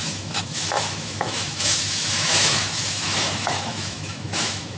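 Kitchen knife cutting a green bell pepper on a plastic cutting board: a few sharp, spaced-out knocks of the blade on the board, over a steady high hiss.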